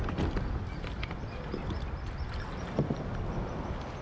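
Wind buffeting the microphone over water lapping against a plastic kayak hull, with a few short clicks scattered through.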